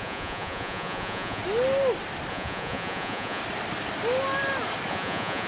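Shallow stream water rushing steadily over rocks, with two brief high-pitched calls that rise and fall, about one and a half seconds in and again a couple of seconds later.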